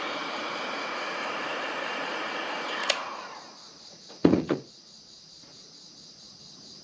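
Black+Decker heat gun blowing hot air onto heat-shrink tubing, switched off with a click about three seconds in, its fan winding down within half a second. About a second later come two knocks as the gun is set down on the wooden workbench, leaving only a faint steady high hiss.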